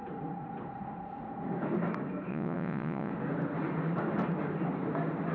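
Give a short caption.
Keio electric commuter train running at speed.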